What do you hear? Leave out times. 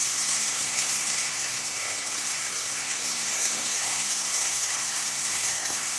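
N-gauge Keikyu model trains running on layout track: a steady high-pitched rattle of small wheels and motors on the rails, with fast fine clicking.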